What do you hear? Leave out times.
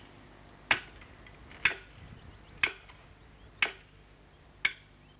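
Track workers' picks striking the stone ballast beside the rail.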